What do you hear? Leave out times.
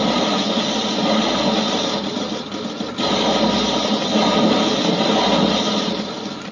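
Metal lathe running, its cutting tool turning a metal adapter blank and peeling off swarf over the steady whirr of the spindle drive.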